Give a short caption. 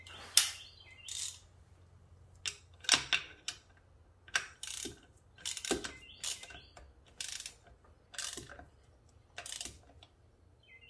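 Hand tools clicking and clinking on metal as a socket wrench is worked on the fuel rail bolts and fittings of an engine, in irregular sharp taps and knocks. Three short bursts of high chirping come in among them.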